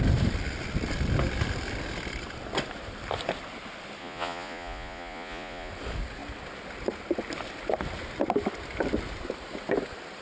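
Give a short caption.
Mountain bike descending a dirt singletrack: tyres rumbling over the ground with wind on the microphone and the rattle of the bike.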